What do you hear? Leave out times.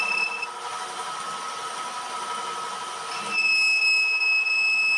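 Metal lathe running while its cutting tool cuts a spinning steel plate.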